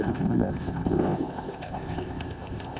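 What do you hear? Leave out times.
Scuba divers' exhaled breath bubbling out of their regulators underwater, a gurgling rush of bubbles that swells and fades in surges with each breath.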